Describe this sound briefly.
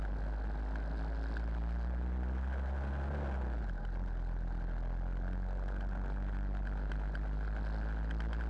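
Lambretta chopper's engine running on the move, its pitch rising and falling as it revs through the ride.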